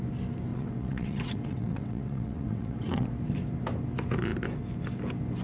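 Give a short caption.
Glossy photobook pages being turned and handled: scattered short paper rustles and flaps.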